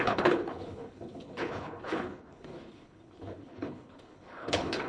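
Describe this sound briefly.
Foosball table in play: sharp knocks and clacks of the ball striking the hard player figures and table walls, with clusters of rapid rattling as the rods are spun and slammed, and quieter gaps while the ball is held. A goal is scored during these exchanges.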